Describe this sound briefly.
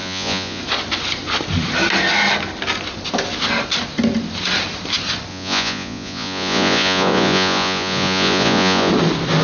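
Wooden dining chairs being lifted down off a wooden table and set on a carpeted floor.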